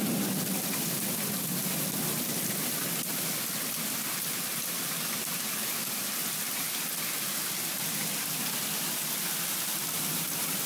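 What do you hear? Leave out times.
Thunderstorm: steady heavy rain with rolling thunder.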